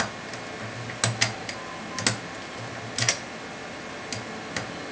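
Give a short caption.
Lock pick and tension wrench clicking irregularly inside the pin cylinder of a Vachette V136 lock (V5 system, five pins including anti-pick security pins). The clicks are sharp and metallic, sometimes in quick clusters of two or three.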